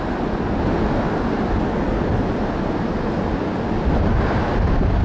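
Steady rush of river water flowing over a rocky riffle, with low buffeting on the microphone growing from about four seconds in.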